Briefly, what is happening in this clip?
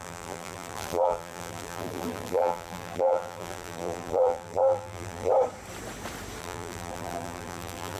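A dog barking repeatedly.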